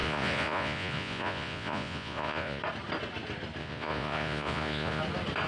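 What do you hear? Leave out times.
A butcher's blade chopping beef on a wooden tree-stump block: a quick run of sharp knocks.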